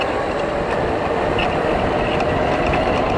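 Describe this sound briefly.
Electric indoor go-kart running at speed: a steady motor whine that drifts up and down in pitch through the corners, over tyre and chassis noise. A few short clicks.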